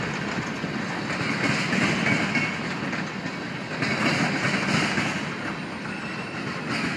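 Freight train of coal hopper cars rolling along the track, steel wheels clicking over the rail joints with a steady rumble. It grows a little fainter toward the end as the train moves off.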